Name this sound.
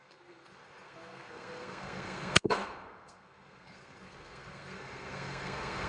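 handgun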